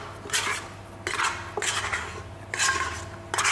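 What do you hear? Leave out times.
Irregular clinks, knocks and scrapes on a stainless-steel stand-mixer bowl as soft bread dough is scraped out into an oiled dough tub.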